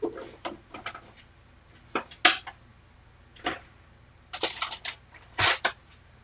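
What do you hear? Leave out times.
Scattered light clicks and knocks at irregular intervals, like small objects being handled.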